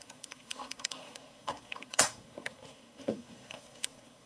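Irregular light clicks and taps of handling against a clear plastic enclosure, with one sharper click about two seconds in.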